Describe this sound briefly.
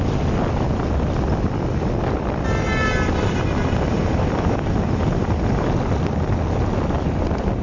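Wind buffeting the microphone with steady road noise as a Kaabo Mantis dual-motor electric scooter rides fast on asphalt.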